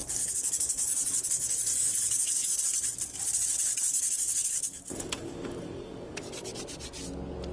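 A rattle shaken rapidly and continuously for about five seconds, a dense high hissing shake, then stopping abruptly.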